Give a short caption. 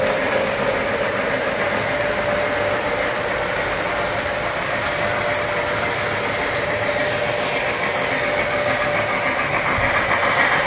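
O gauge model trains running on three-rail track: a steady rolling rattle of wheels over the rails with a constant hum.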